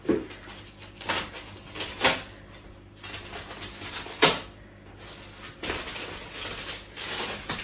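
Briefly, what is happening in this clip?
Plastic wrapping on a rolled-up rug being cut with scissors and pulled off: rustling and crinkling, with several sharp crackles.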